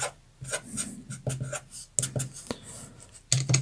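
Felt-tip marker writing on paper: a series of short, faint scratching strokes.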